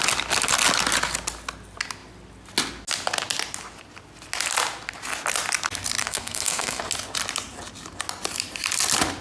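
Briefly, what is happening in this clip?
Plastic food packaging crinkling and rustling in irregular bursts as seaweed sheets are pulled from their packet and a plastic bag of rice paper is handled.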